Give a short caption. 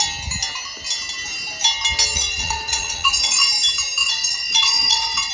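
Many livestock bells on grazing alpine animals clanking and ringing unevenly and continuously, with occasional low rumbles.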